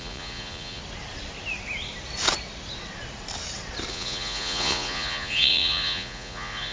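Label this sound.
birds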